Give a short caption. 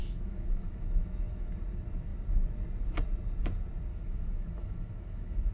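Low, steady rumble of tyres on pavement heard inside the cabin of a slow-rolling electric car, a 2021 Tesla Model Y, with no engine note.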